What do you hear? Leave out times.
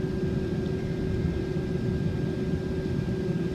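Steady cabin noise inside a Boeing 767-400ER taxiing on the ground, its engines at low taxi power, with a constant low hum and a thin high whine over the rumble.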